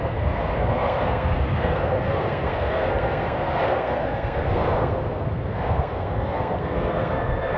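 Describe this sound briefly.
Boeing 737-800's CFM56-7B turbofan engines whistling at low thrust on the runway.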